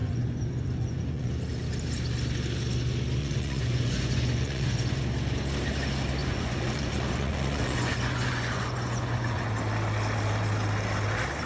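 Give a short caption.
Tank engines running as heavy tracked armoured vehicles drive past, a deep steady drone under a noisy rumble. The sound changes abruptly a few times.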